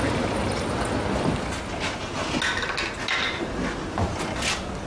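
Metal clinking and knocking: a handful of sharp strikes in the second half, as hand tools and metal parts are handled in a garage workshop.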